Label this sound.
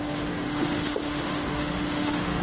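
engine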